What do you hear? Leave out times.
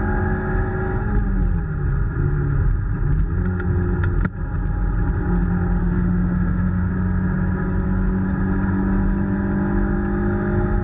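Peugeot 205 rally car's four-cylinder engine heard from inside the cabin at speed.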